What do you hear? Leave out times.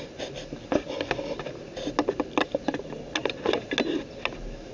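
Handling noise from a phone camera being moved by hand.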